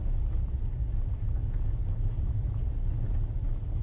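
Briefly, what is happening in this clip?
Car driving along an unpaved gravel road: a steady low rumble of engine and tyres on the loose surface, with a few faint ticks.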